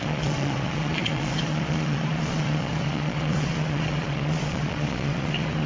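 Steady machine hum over a constant hiss, with a couple of faint light clicks about a second in.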